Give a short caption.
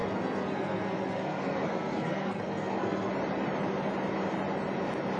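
Bucket truck's engine running steadily: a constant drone with a steady low hum and no change in speed.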